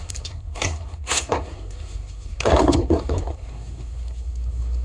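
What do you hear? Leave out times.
Ratchet wrench clicking as it loosens the cylinder head nuts of a KTM SX 85 two-stroke engine.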